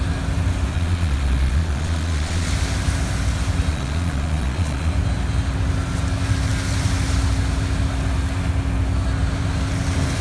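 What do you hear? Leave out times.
Distant tugboat's diesel engine droning steadily across the water, with a constant low hum.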